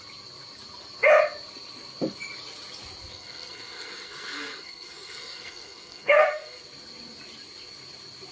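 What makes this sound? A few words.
animal bark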